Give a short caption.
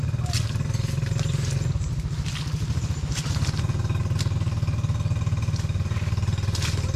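A motor vehicle running with a steady low drone, with frequent knocks and clatters over it.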